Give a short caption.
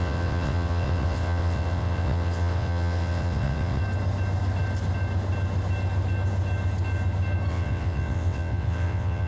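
Loaded coal hopper cars of a freight train rolling past close by. There is a deep steady rumble with wheels clicking over the rail joints, and a thin steady high whine above it.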